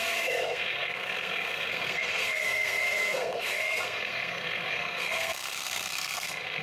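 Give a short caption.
Electric motors of a remote-control excavator whining in stops and starts as the boom and bucket move, the pitch bending up and down with each movement. Several short, louder bursts of noise come in between.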